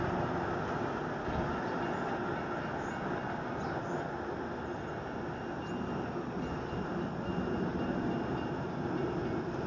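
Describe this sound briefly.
Metra commuter train pulling away.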